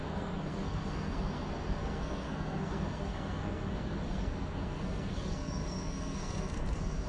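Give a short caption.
Taiwan Railways EMU900 electric multiple unit departing and receding into the distance, heard as a steady low rumble with faint high squeals now and then.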